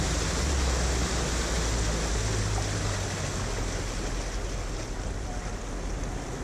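Motorboat under way: a steady low engine hum beneath a loud rush of wind and water.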